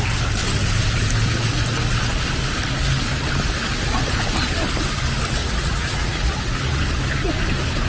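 Small fountain jets splashing and trickling into a shallow garden pool, a steady water sound, with people's voices in the background.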